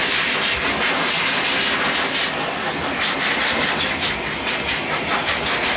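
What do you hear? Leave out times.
Dog grooming blow dryer blowing a steady rush of air, rising and falling a little in loudness, with a faint motor hum beneath.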